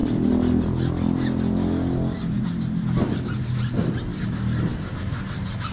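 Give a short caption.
Hand brushes scrubbing soapy car tyres and wheel rims in quick, repeated strokes, over a steady low machine hum.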